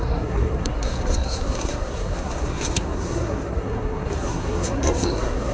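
Knife and hands skinning a goat's foreleg, with scattered soft clicks and scrapes, over a steady low rumble. A few faint high chirps come and go.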